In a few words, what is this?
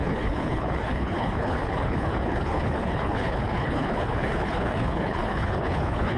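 wind noise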